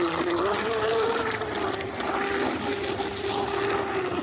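Electric RC speed boat's brushless motor (1650 kV, on a 6S pack) whining as the boat runs across the water. The pitch climbs a little during the first second, then holds steady.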